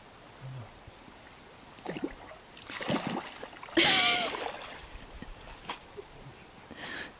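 Hands plunging into a shallow stream grabbing at a fish, with small splashes and then one sharp splash about four seconds in, joined by a brief vocal cry.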